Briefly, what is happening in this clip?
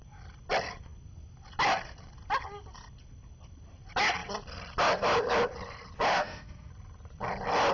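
A dog barking repeatedly: short, sharp barks in irregular runs of several at a time with brief pauses between.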